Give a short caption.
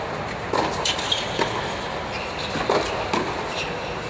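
Tennis serve.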